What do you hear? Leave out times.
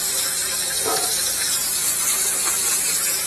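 High-pressure washer lance jetting water down into a drain pit, a steady hiss of spray.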